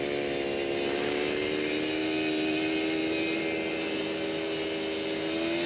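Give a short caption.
Quad (ATV) engine running under the rider, its pitch rising and falling as the throttle is opened and eased.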